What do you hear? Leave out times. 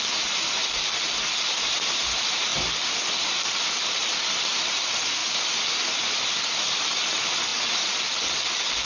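Ribeye steak topped with compound butter sizzling on a hot griddle: a steady, even frying hiss.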